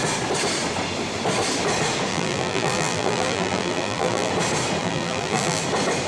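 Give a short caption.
Long train of Koki container flat wagons rolling past at speed: a steady rumble with wheels clacking in a running rhythm over rail joints.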